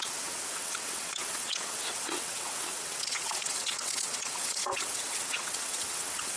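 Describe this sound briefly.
Close crunching and chewing of crispy deep-fried water snake.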